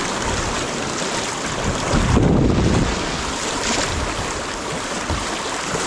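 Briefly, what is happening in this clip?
River water rushing and splashing around a kayak on a riffle, with wind noise on the microphone.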